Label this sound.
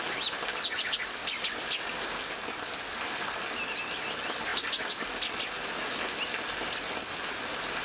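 thrush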